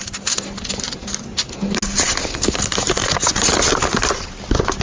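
Paper and tablet blister strips crinkling and rustling in the hands as a folded paper prescription is opened out: a string of light, irregular crackles that get busier around the middle.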